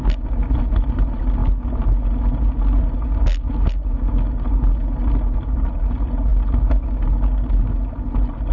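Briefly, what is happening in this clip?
Bicycle rolling over a gravel path: a steady rumble of tyres on gravel and low wind rumble on the camera microphone, with a few sharp clicks and rattles scattered through it.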